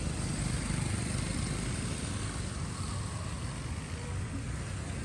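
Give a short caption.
Busy street-market ambience: a steady low rumble of vehicle engines, likely motorbikes, with no single sound standing out.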